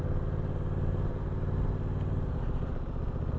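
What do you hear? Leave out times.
Honda Rebel 1100's parallel-twin engine idling steadily while the motorcycle stands still.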